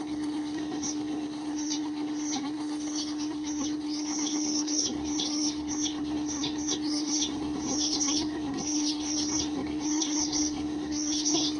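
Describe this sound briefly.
Baby chicks peeping: quick high chirps, each falling in pitch, coming in busy runs with short lulls, over a steady low hum.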